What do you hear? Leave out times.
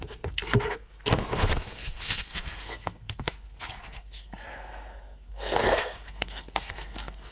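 Close-miked eating of cup noodles: chewing and slurping, with chopsticks clicking against the paper cup.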